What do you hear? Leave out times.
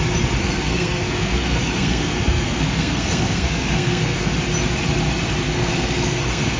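HVAC air handler's blower running: a steady rushing noise with a deep rumble and a faint steady hum.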